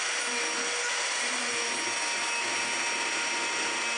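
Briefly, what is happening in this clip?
Ryobi 18V cordless trim router starting up and running with a steady high whine while its bearing-guided bit cuts a hinge recess in a timber door through a plastic template, its pitch dipping slightly at times as the bit cuts.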